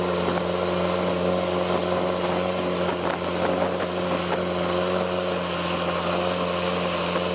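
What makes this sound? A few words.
boat engine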